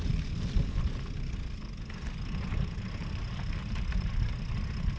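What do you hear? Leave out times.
Riding an electric mountain bike: wind rumbling on the microphone over the rolling of the tyres.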